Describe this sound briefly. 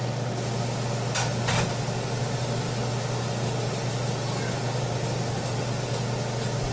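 Steady low hum of a running kitchen appliance or fan.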